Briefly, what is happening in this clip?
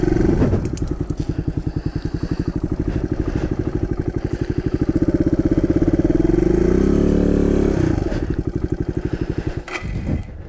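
Suzuki DR200's single-cylinder four-stroke engine running under load, its note rising and falling repeatedly as the throttle opens and closes.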